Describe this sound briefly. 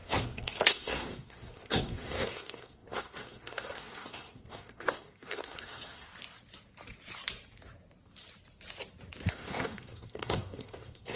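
Glossy slime being kneaded, stretched and pressed by hand, making irregular sticky crackles and pops in clusters.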